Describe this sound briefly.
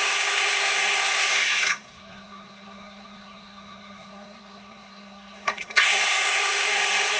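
Metal lathe turning a bar down to diameter.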